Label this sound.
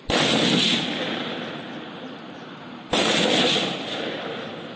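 gunshot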